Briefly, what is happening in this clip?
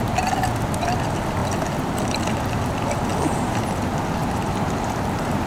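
Freshly boiled coffee pouring from a Stanley cook-set pot into a steel camp cup.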